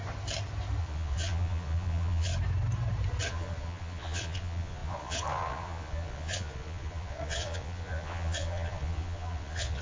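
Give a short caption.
Kitchen knife scaling a fish on a wooden chopping block.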